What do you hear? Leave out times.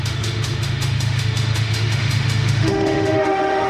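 Metro-North P32AC-DM diesel locomotive No. 228 approaching with its engine rumbling and sounding its horn.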